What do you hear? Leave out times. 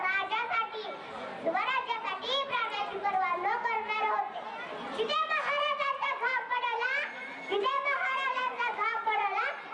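Speech only: a young girl declaiming loudly into a microphone, in a high child's voice with short pauses between phrases.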